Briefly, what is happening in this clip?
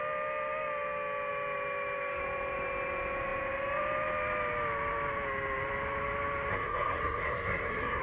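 DJI drone's propellers and motors whining steadily in flight, several close pitches together.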